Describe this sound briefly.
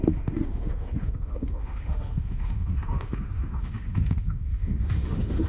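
Underwater sound of a dog diving and paddling.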